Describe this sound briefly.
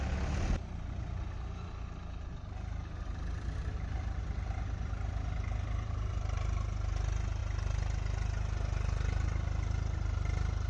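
Farm tractor diesel engines running steadily under load as the tractors work through deep, waterlogged mud.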